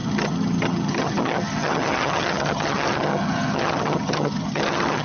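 Small mini bike engines running close by, with loud uneven noise that could be wind buffeting the microphone.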